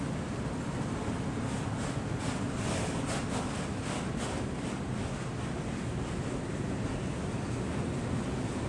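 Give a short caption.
Freight train of high-sided open wagons rolling through the station at speed: a steady rumble and rush of steel wheels on the rails.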